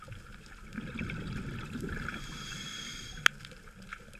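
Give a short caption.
Scuba diver breathing underwater through a regulator.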